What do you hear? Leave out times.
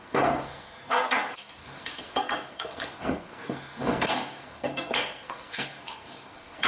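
A string of sharp metal clinks and knocks as the screw band and lid are worked off a home-canned mason jar of tomato sauce.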